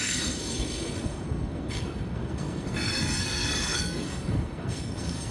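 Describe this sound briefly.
Freight train cars, mostly tank cars, rolling past with a steady low rumble of steel wheels on rail.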